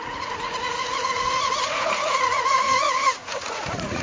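1/8-scale RC hydroplane's motor running flat out, a high whine that grows louder as the boat passes, then drops away sharply about three seconds in.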